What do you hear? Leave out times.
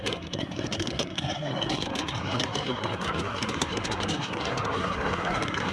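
Bobsleigh running down the ice track.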